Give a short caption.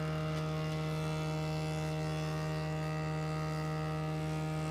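Restored stationary woodworking machine, an old jointer or thickness planer, with its electric motor and cutterhead running at a steady pitch: a constant low hum with several steady higher tones above it.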